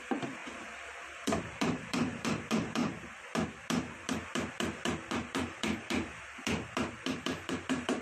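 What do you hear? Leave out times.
Repeated sharp hammer taps on the lead posts and cover of a tubular battery being assembled. They come in quick runs of several strikes with short pauses between.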